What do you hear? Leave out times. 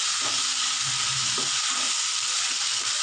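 Sliced onions and tomatoes sizzling in hot oil in a nonstick kadai, stirred now and then with a spatula. The tomatoes are being sautéed until soft, and the sizzle grows slowly quieter.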